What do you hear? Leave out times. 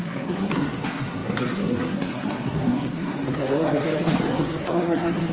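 Indistinct voices and low chatter from people in a church, with scattered taps and knocks.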